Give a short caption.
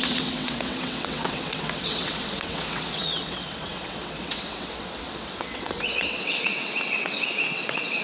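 Field recording of birds chirping and insects trilling in short repeated bursts over a faint hiss, with a few soft clicks.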